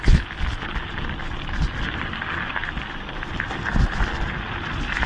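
Mountain bike rolling downhill on a gravel track: a steady crackle of the tyres on gravel, with low thumps as the bike and microphone take the bumps, the strongest right at the start and another about three and a half seconds in.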